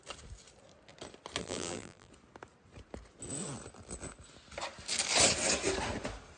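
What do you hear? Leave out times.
Handling noises.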